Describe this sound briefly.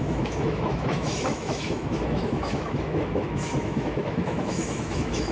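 An ICF passenger coach of a moving express train: wheels rattling over the track.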